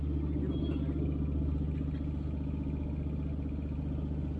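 Steady low mechanical hum with a fast, even pulsing from a running motor, heard while petrol is pumped into a scooter's tank.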